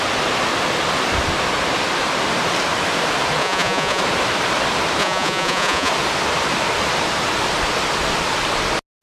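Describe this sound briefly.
Rushing water of river rapids pouring over rocks, a steady rush.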